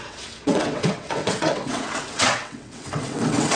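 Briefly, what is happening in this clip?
A stiff white bag crinkling and rustling in irregular bursts as it is picked up and handled.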